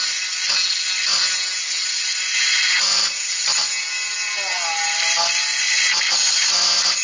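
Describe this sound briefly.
A gouge cutting into a monkeypod bowl spinning on a wood lathe, a steady scraping hiss of the cut.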